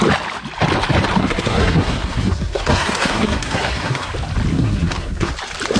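A hooked dogtooth tuna thrashing and splashing at the surface against the side of the boat, a continuous rush of splashing water with many sharp slaps, mixed with wind on the microphone.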